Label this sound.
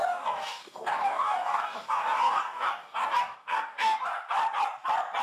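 dog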